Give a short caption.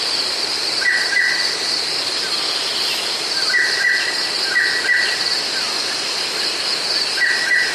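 Tropical rainforest ambience: cicadas keep up a steady, high-pitched drone.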